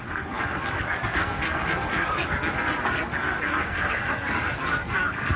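A large flock of domestic ducks quacking all together, a dense, continuous chatter of overlapping calls. A single sharp knock sounds near the end.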